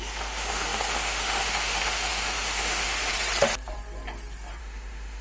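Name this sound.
frying pan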